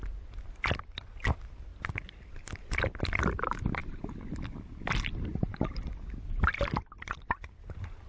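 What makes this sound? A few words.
water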